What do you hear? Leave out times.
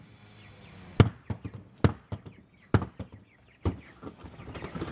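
Irregular hollow knocks and thumps of a plastic pet carrier being carried and handled, with young chickens peeping now and then.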